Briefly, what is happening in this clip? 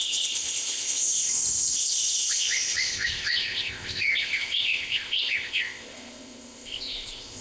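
A busy chorus of small birds chirping and trilling without a break.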